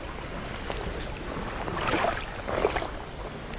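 Shallow stream water sloshing and splashing softly, with two slightly louder swashes about one and a half and two and a half seconds in.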